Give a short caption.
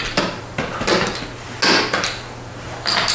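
Clay poker chips clacking as players handle and stack them: about seven sharp clacks at irregular intervals.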